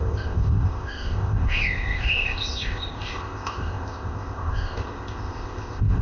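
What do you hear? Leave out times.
Small garden birds chirping.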